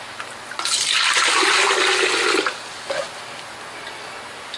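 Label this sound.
pouring water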